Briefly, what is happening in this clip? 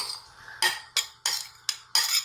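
Metal spoon clinking and scraping against ceramic bowls in quick, irregular taps while thick red pepper paste sauce is worked and scraped out.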